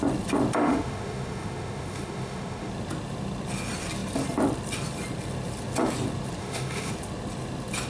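Light, scattered knocks and taps of a breaded croquette and fingers against a shallow dish while croquettes are rolled in panko breadcrumbs. The loudest knock comes about half a second in, and the rest play over a faint steady low hum.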